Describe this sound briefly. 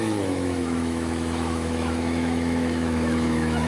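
Portable fire pump engine running at high revs while pumping water into the hose lines; its pitch swings up and back down.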